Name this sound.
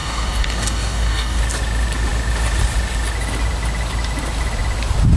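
bird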